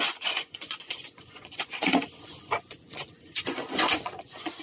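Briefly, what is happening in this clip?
Bedding rustling as a bed is made, pillows and duvet handled and moved in irregular bursts.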